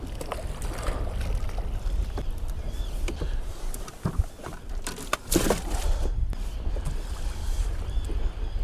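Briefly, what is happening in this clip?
Steady low rumble of wind and boat noise on open water.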